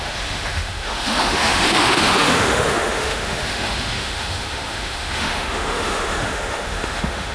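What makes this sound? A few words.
sea waves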